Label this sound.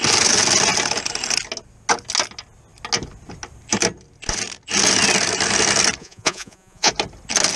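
power ratchet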